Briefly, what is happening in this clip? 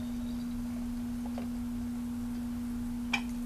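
A steady low hum on one pitch.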